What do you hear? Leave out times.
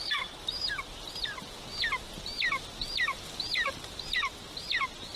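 Golden eaglet calling from the nest.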